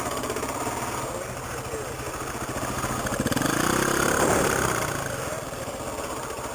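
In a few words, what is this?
motorcycle engine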